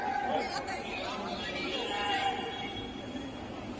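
Crowd chatter: many voices talking over one another as a group of people walks along together.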